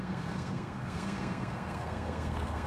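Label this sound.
car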